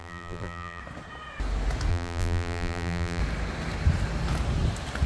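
Footsteps on a stone-paved path, with a brief high call about half a second in. From about one and a half seconds in, wind buffets the microphone with an uneven low rumble.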